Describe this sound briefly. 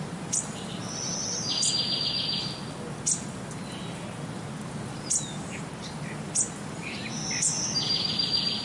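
Birds chirping.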